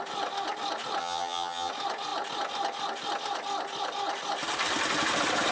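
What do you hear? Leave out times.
Ford 4000 tractor's three-cylinder diesel engine running with an even, pulsing beat, still warming up after a cold start in freezing weather.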